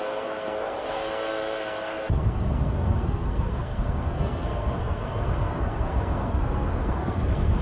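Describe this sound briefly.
Boeing 737 airliner on the ground giving a steady whine of several tones.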